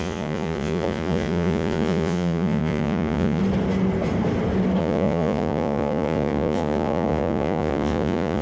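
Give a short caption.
SNCF BB 26000 electric locomotive hauling a long intermodal freight train past at speed.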